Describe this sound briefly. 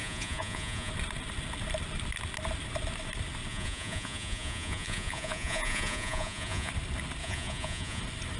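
Mountain bike rolling downhill, heard through a GoPro.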